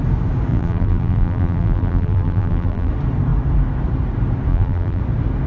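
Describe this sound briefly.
Steady road and engine noise inside a moving car's cabin: a constant low rumble with no changes.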